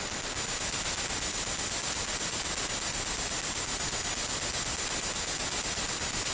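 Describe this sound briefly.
Steady hiss of an idle audio input with no sound on it, with a thin high whine running through it.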